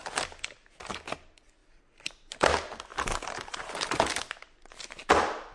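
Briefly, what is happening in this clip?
Clear plastic bags crinkling and rustling as bagged cables and adapters are handled in a hard plastic tool case.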